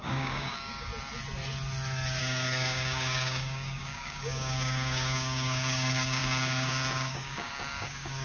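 Handheld oscillating multi-tool running against a white building block, giving a steady electric buzz. It starts just under half a second in, cuts out briefly twice, and switches on and off in quick stutters near the end.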